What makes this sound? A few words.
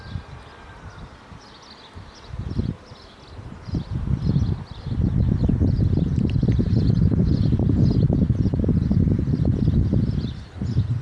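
wind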